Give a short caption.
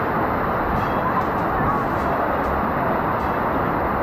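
A waterfall's water falling steadily, an even rushing noise with no breaks.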